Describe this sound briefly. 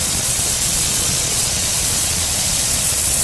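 A compressed-air paint spray gun (DeVilbiss, 1.4 tip) spraying paint, giving a steady hiss over a low hum.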